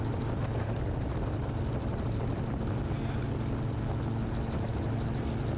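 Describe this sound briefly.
Titanium gyroplane's engine and pusher propeller running at steady cruise power, an unbroken drone heard from the passenger seat.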